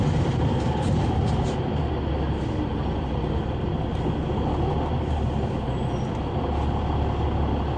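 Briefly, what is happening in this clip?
Caterpillar C9 ACERT diesel and ZF automatic transmission of a 2004 Neoplan AN459 articulated transit bus, heard from inside near the back while the bus is driving, running steadily.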